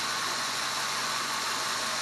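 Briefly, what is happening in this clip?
Sawmill band saw running steadily, a constant mechanical hum and whir.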